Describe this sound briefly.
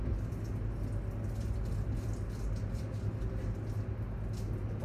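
Steady running noise heard inside the carriage of an ES2G Lastochka electric multiple unit moving along the track: an even low rumble with light, scattered clicks.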